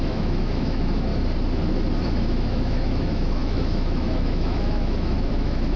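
Steady, loud rumble inside a Kobe Municipal Subway Kaigan Line linear-motor train car running between stations through the tunnel.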